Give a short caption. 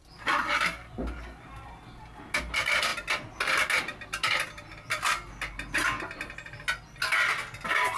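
Pots, dishes and utensils clattering and clinking as they are handled and set down, in irregular knocks and scrapes.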